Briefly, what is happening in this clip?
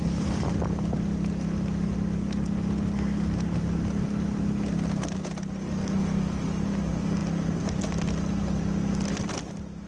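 Motorcycle engine running at a steady low hum while riding, with wind rushing over the microphone.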